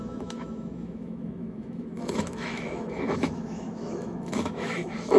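Kitchen knife slicing through a green bell pepper onto a cutting board: a quiet start, then separate cuts about a second apart in the second half, the last one the loudest.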